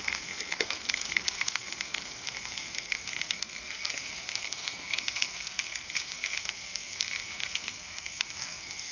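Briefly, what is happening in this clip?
Bacon sizzling in a steel frying pan over a small camp stove: a steady hiss full of small crackles and pops.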